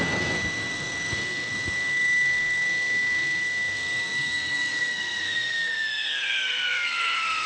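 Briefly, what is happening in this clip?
3D-printed ten-stage axial compressor turbojet model spinning on compressed air from a blow gun: a high whine from the rotor over the hiss of the air jet.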